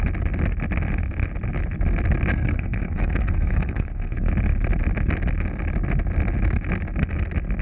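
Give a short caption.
Power Wheels ride-on toy car driving over rough, cracked asphalt: its electric motors whine steadily over a rumble and rattle from the wheels, with wind on the microphone.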